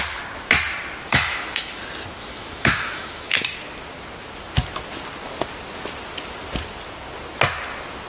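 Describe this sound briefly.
Hatchet blows splitting short logs into quarters on a stump chopping block, to make fuel wood. The chops are sharp and come in runs of several, with pauses between while the pieces are set up again.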